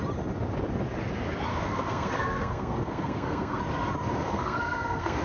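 Mine-train roller coaster rumbling along its track, with riders yelling over it and one long high held cry from about one and a half seconds in.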